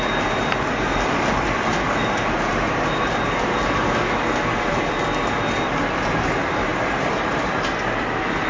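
O scale model freight train pulled by an MTH RS-3 locomotive rolling around ScaleTrax track: a steady rumble of the cars' wheels on the rails, with a thin steady whine and a few faint clicks.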